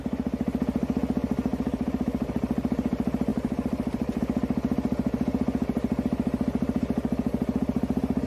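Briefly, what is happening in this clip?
Suzuki DRZ400E single-cylinder four-stroke dirt bike with an FMF Powercore 4 exhaust, heard from the rider's helmet.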